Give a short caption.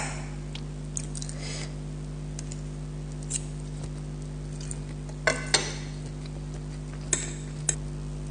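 A fork clinking and scraping against plates of food in irregular strikes, about a dozen.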